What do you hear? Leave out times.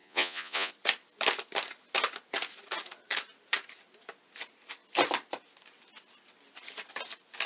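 A deck of oracle cards being shuffled by hand.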